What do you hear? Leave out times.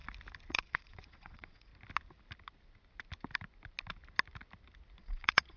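Raindrops striking the camera in a storm, many irregular sharp ticks, over a low rumble of wind on the microphone.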